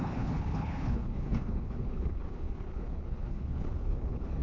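Motorcycle ride heard from the pillion seat: a steady, loud low rumble of wind on the microphone and the bike running. A higher hiss of passing traffic fades about a second in.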